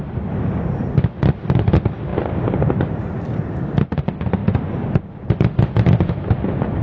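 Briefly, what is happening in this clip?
Aerial fireworks display: many shells bursting in a dense, unbroken stream of bangs and crackles over a steady low rumble.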